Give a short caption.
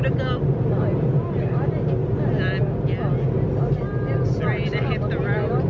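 Steady low drone of a jet airliner's cabin in flight, with engine and air noise unchanging throughout.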